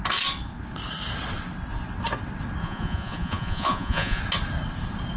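Hands fitting a new carburetor and its mounting screws onto a small engine's intake. There is a short, louder handling noise about half a second in, then a few sharp metal clicks and taps.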